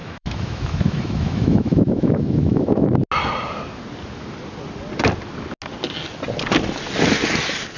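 Handling noise and sharp clicks and knocks inside a car, in several short clips that cut off abruptly.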